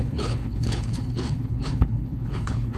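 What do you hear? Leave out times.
Close-up chewing and crunching of kettle-cooked potato chips, sharp crisp crunches scattered through, over a steady low hum.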